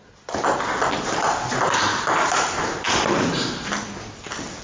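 Table tennis rally: the ball clicks sharply back and forth off the bats and the table several times a second, starting about half a second in and thinning out after about three and a half seconds.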